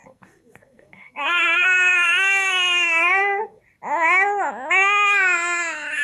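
Young baby cooing: two long, drawn-out vowel sounds after a short quiet start, the second dipping in pitch before levelling off.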